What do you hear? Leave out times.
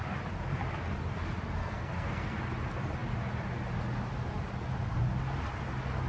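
Road traffic passing: a semi-truck with a trailer goes by.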